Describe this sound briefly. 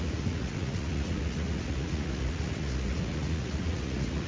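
Steady rushing of creek water, an even hiss heaviest in the low end.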